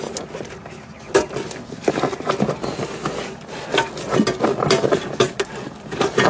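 Irregular clicks and light rattles of plastic and metal as a Honda ECU's wiring connector is worked loose and the metal ECU case is shifted.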